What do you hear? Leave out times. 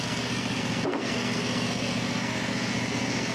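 Engine of a Frontier OS35 portable band sawmill running steadily.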